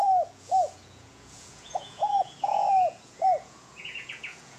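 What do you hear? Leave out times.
Spotted dove (derkuku/tekukur) cooing: a short phrase of three or four notes.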